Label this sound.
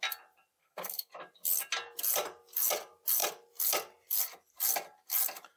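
ratchet wrench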